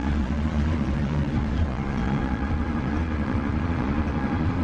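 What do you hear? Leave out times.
Inside a moving 2002 Gillig Advantage transit bus.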